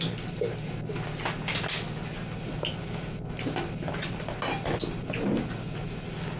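Scattered light clicks and scrapes of forks and spoons against paper food boxes as people eat, over a steady low hum.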